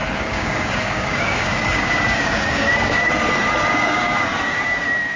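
Cobia sport boat's engine running steadily at speed, a high whine that slowly drops in pitch, over the rush of water.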